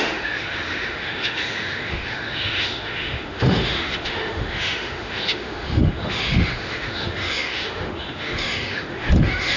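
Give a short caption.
A dense chorus of many birds calling over one another without a break. A few dull low thumps stand out.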